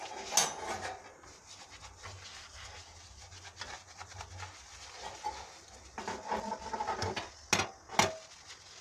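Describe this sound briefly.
A soapy sponge scrubbing a gas hob and its black metal pan-support grates.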